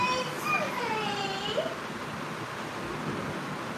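A brief high-pitched voice in the background, gliding down and then back up over the first two seconds. After it there is only a steady room hum.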